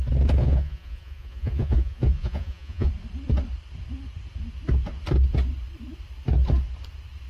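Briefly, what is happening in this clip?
Handling noise from a handheld phone being moved about: a low rumble with scattered soft knocks and taps.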